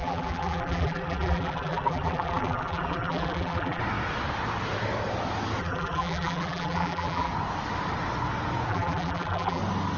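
Steady road traffic noise from cars and trucks passing in the lanes alongside, mixed with wind rushing over the microphone.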